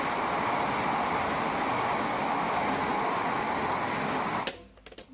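Toy high-speed train running, a steady rushing noise that stops suddenly about four and a half seconds in.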